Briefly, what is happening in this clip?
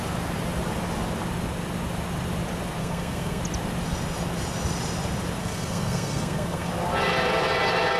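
Diesel locomotives of a heavy freight train, led by a CSX SD40-3, running with a steady low drone as the train approaches.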